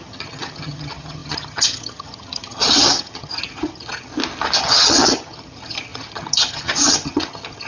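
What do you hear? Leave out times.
Close-up eating sounds of spicy mixed noodles (bibim-guksu): chewing, with several longer slurps, and sharp clicks of metal chopsticks against the bowl.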